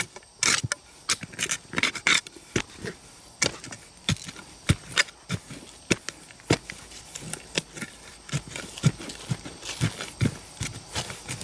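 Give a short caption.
A machete chopping and scraping into red clay soil while digging out a yam tuber.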